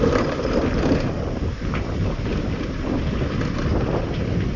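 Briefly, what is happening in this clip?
Motorcycle ridden along a rough dirt track: continuous engine and road noise with wind on the microphone and irregular knocks and rattles from the bumps.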